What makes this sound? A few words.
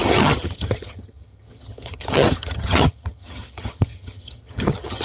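adhesive tape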